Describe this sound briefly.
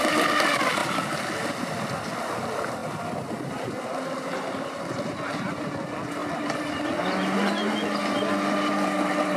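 Radio-controlled model speedboat running fast across open water, its motor whine over the hiss of spray.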